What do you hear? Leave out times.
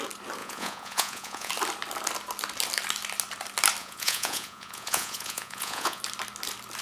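Plastic-wrapped peanut butter sandwich cracker packs crinkling and rustling as hands pull them from a cardboard box and handle them.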